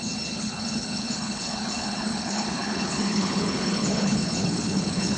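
A low, steady engine drone that slowly grows louder, over a steady high insect buzz with small repeated chirps.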